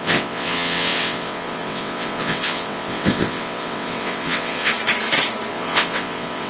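Bubble wrap and cardboard packaging being handled as steel plates are unpacked from a box: crinkling and rustling with many scattered sharp clicks, and a duller knock a little after two and a half seconds in.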